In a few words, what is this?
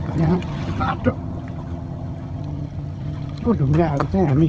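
motorcycle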